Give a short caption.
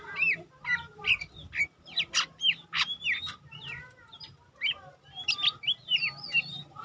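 Lesser green leafbird (cucak ijo mini) singing a fast, busy stream of high, varied chirps and twitters, without pause.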